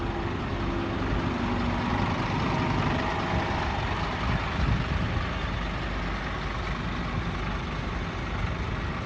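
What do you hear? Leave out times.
Scania Citywide articulated bus pulling away from the stop and driving off, its engine accelerating.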